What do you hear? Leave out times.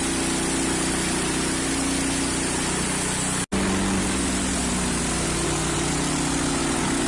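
Hudson Patriot portable band sawmill cutting: its gas engine running steadily under load while the band blade saws through a knotty birch log.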